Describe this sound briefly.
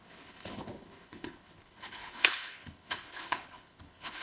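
Kitchen knife cutting a pear into small pieces on a chopping board: irregular sharp chops, often in quick runs of several, with short gaps between runs.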